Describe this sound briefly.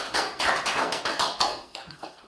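Applause from a small audience.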